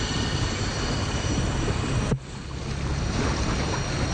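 Small outboard motor driving an inflatable dinghy at speed, with the wake splashing and wind buffeting the microphone. About two seconds in the sound drops suddenly, then water and wind noise build back up.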